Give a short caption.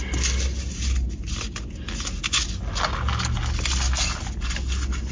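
Plastic straw and iced-drink cup being handled: irregular scraping and clicking as the straw is worked into the plastic lid, with two stretches of low rumble.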